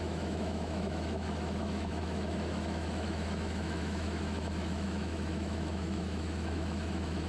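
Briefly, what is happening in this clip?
Skid steer's diesel engine running steadily under load while its grader attachment blade pushes and rolls loose crushed gravel.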